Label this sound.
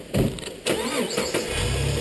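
jeep engine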